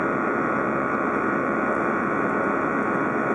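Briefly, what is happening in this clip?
Steady jet engine noise inside an Airbus A319 cabin during the climb after take-off: an even rush with several steady whining tones, unchanging throughout.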